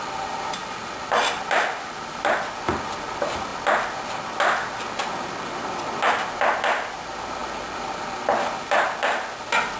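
Chef's knife chopping garlic on a plastic cutting board: sharp knocks of the blade striking the board, in irregular clusters of two or three, about a dozen in all. A steady background hum runs under them.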